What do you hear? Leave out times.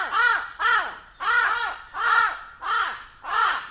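White-billed crow (Corvus woodfordi) calling.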